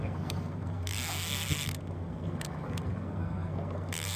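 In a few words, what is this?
fishing reel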